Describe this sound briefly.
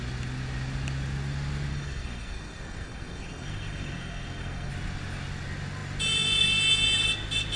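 Taxi engine running in traffic, heard from inside the cabin, its low note rising and falling as the car speeds up and slows down. Vehicle horns toot over it.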